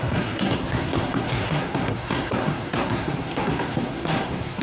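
Footsteps of several people in ski boots climbing concrete stairs: hard, irregular clunks, several each second.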